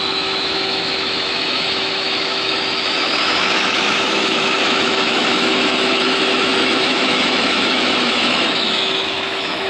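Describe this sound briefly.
International rolloff truck's turbodiesel engine working hard under load while the stuck truck tries to pull free, its rear wheels spinning in grass.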